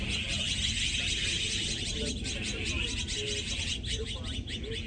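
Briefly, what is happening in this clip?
A flock of azure-winged magpies calling together in a dense, rapid, harsh rasping chatter, many birds at once.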